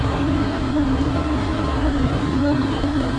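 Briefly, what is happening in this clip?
Yamaha Y15ZR's 150 cc single-cylinder four-stroke engine, on its standard exhaust, running at a steady cruising speed.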